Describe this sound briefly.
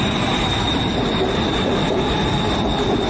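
Elevated metro train running past close by on its viaduct: a steady rumble of wheels on rail.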